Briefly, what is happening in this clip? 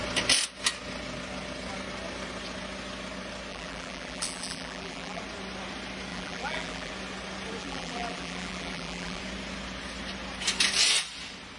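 Steady low mechanical hum of running machinery, broken by a few short, sharp noisy bursts.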